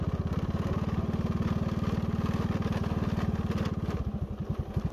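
Motorcycle engine running steadily, its rapid exhaust pulses continuous, easing off slightly about four seconds in.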